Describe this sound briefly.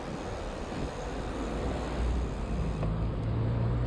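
Wind rushing over the microphone of a camera on a moving bicycle, with city car traffic passing alongside.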